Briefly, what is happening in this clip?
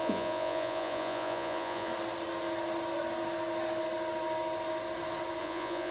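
A steady mechanical hum held at one unchanging pitch with strong overtones, from machinery running in the workshop, with a few faint light clicks over it.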